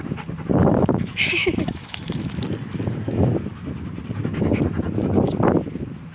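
Dog panting close to the microphone, with scattered small clicks.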